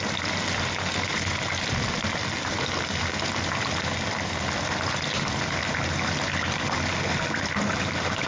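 Gram-flour and rice-flour battered fish pieces deep-frying in hot oil: a steady sizzle full of small crackles and pops. A metal spoon turns the pieces over, giving a couple of sharper clicks, one about halfway through and one near the end.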